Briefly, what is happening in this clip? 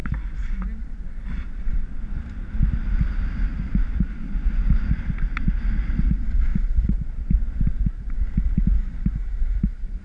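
Rossignol Sin 7 skis scraping and skidding over packed snow through turns, with a low rumble and many knocks as the skis chatter over bumps.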